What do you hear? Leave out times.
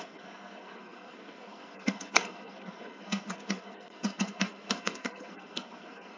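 Typing on a computer keyboard: irregular keystroke clicks in short runs with pauses between them.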